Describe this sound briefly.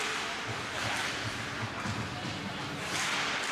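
Ice hockey play on a rink: skates scraping the ice in swells.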